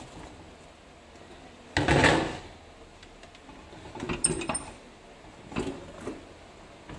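Clear plastic film rustling and crinkling as it is pressed around a metal loaf tin, with a few light knocks against the tin. The loudest rustle is short, about two seconds in, and another comes in the middle.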